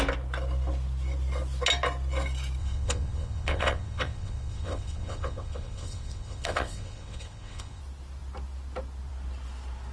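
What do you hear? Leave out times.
Scattered metal clinks and knocks of hand tools and loose parts while the timing chain cover of a Ford Taurus Vulcan V6 is worked off.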